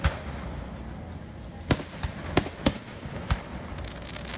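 Aerial fireworks shells bursting: a series of sharp bangs, one early and several close together between about one and a half and three and a half seconds in, over a steady low rumble.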